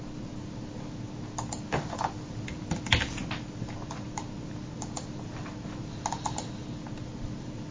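Computer keyboard typing: irregular runs of key clicks, with one louder knock about three seconds in, over a steady low hum.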